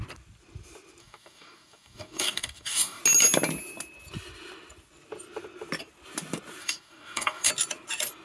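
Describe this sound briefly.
Steel hand tools clinking, rattling and knocking against a jammed Tomos moped clutch hub on its crankshaft as it is struck to jolt it free.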